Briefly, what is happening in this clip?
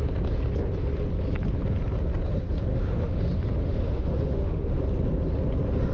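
Wind buffeting the microphone of a camera on a moving mountain bike, over a steady low rumble of knobby tyres rolling on a dirt and gravel forest road.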